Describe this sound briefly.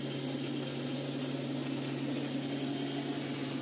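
Singer juicer-mixer-grinder's electric motor running steadily at full speed, its stainless-steel jar grinding onion, ginger, garlic, chilli and whole spices into a masala, with a high whine over a low hum.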